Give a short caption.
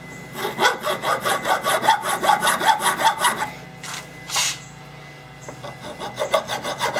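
Hand file rasping on the soft metal of an AR-15 rear sight aperture, filing off its corners.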